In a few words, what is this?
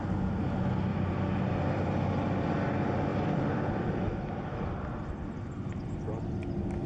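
vehicle engine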